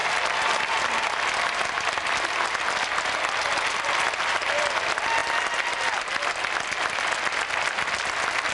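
Large crowd applauding steadily, a dense, even clatter of many hands clapping at once.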